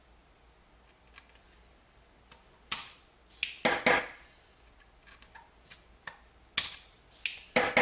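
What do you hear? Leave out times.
Heated, spring-loaded desoldering iron (solder sucker) being pressed onto IC pins and fired.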